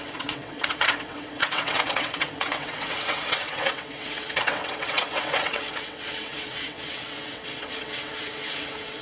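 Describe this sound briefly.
Thin wood veneer sheet rustling and scraping as it is handled and rubbed down onto a speaker cabinet, in irregular bursts with crisp crackles.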